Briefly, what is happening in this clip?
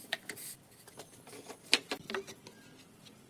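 Light knocks of wooden boards being handled and set down on a workbench.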